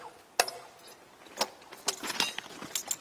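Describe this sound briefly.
Irregular sharp metallic clinks and clanks, some ringing briefly, as a metal clamp fixture is fitted and adjusted on the rail ends before a thermite weld.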